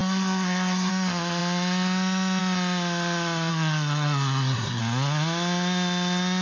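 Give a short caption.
Husqvarna 560 XP 60 cc two-stroke chainsaw running at full throttle while cutting through a large beech trunk.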